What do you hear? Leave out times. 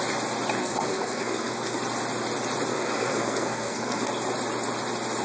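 Steady rush of water circulating through an aquaponics system's pump and PVC plumbing, with a few faint clicks.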